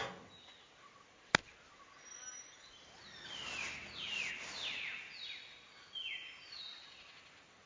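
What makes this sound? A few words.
hammering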